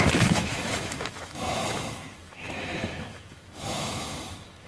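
A person breathing close to the microphone, soft breaths swelling and fading about once a second. A few clicks and rustles of handling come near the start.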